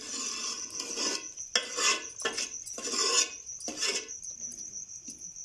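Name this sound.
ladle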